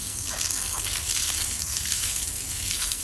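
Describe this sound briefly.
Garden hose spraying a steady jet of water against a brick wall and paving, an even hiss and splash throughout. The bricks are being soft-washed to rinse off acid brick cleaner.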